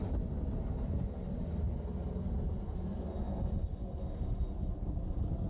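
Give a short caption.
Light single-rotor helicopter flying low overhead, its rotor and engine running steadily.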